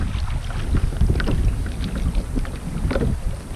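Wind rumbling on the microphone, with choppy sea water lapping and splashing irregularly against the hull of a sit-on-top kayak.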